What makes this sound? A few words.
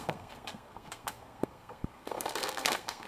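plastic bag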